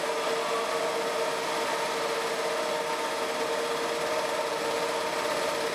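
Textile quilt-seaming production line running: a steady mechanical hum with a few held tones. The sound shifts slightly near the end.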